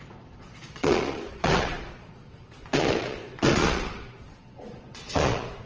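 Boxing gloves striking focus mitts: five sharp punches, mostly in quick pairs, each with a short echo after it.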